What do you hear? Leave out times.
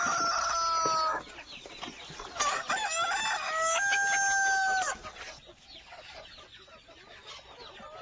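Roosters crowing.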